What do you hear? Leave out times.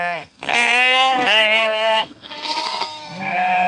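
Sheep bleating: a run of long, quavering baas one after another, about four in all.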